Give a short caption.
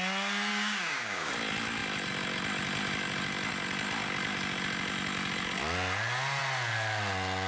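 Stihl MS461 two-stroke chainsaw on an Alaskan chainsaw mill, running at full throttle while ripping a slab lengthwise from an ash log. Its engine note sags and recovers a few times as the chain loads up in the cut.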